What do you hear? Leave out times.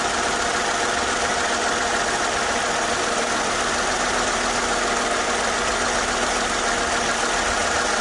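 Mercedes M112 3.2-litre V6 idling steadily. The idle speed holds unchanged while contact cleaner is sprayed over the vacuum lines, showing no vacuum leak.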